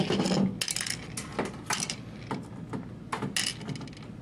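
Screwdrivers and small steel screws clicking and clinking against a perforated sheet-metal power-supply cover, with screws dropped into a cup, in quick irregular clusters of clinks.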